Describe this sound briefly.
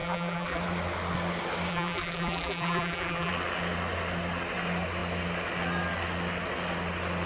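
Helicopters running on the ground, turbines and rotors going steadily. A low, evenly pulsing rotor beat sits under a thin high turbine whine.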